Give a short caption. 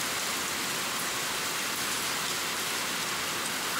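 Steady rain ambience: an even hiss of rainfall, with faint scattered drop ticks.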